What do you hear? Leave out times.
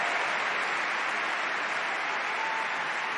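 Large audience applauding.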